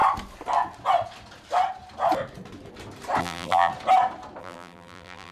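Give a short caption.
Small dogs barking.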